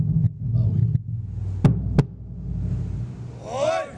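A steady low rumble over the show's sound system, broken by two sharp knocks about two seconds in, then a voice calling out near the end.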